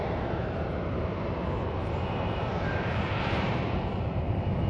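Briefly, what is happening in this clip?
F-35B jet fighter hovering, its engine and lift fan making a loud, steady jet roar. A whooshing sweeps slowly up and down in pitch as the aircraft hangs and turns.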